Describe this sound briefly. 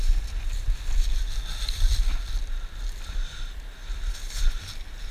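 Wind buffeting the camera microphone in a loud, uneven low rumble, with footsteps on dry leaves and twigs.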